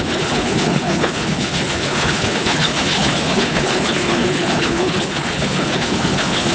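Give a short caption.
Steam-hauled train running along, its carriage wheels clattering on the rails, heard loud and steady from an open carriage window.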